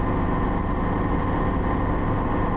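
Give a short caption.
Steady cabin drone of a Schweizer 300CB light helicopter in flight: its four-cylinder Lycoming piston engine and rotors running at constant power, with no change in pitch or level.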